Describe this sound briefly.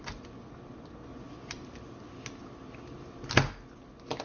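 Irregular small clicks, ticks and scrapes as a pointed tool pries a cracked iPad 6 digitizer glass loose from its frame.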